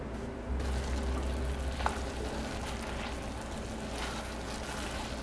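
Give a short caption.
Diced apples sizzling softly in sugar in a stainless steel saucepan, over a steady low hum.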